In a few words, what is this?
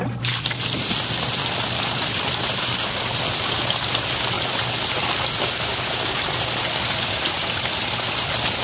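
sump pump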